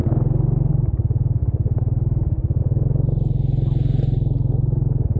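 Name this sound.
engine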